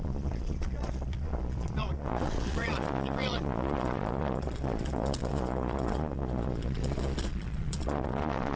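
Wind buffeting the microphone on a boat at sea, over a steady low rumble of the boat and the water. Brief rising pitched sounds come through in the middle.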